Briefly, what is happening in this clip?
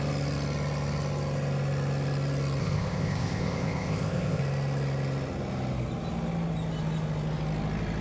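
Fiat 70-66 tractor's four-cylinder diesel engine running steadily, heard from inside the cab while it drives an FCR disc mower.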